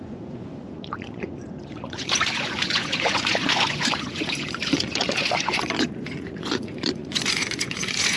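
A hooked jack thrashing and splashing at the surface right beside the boat. It comes as a run of quick, choppy splashes starting about two seconds in, with a short lull near six seconds.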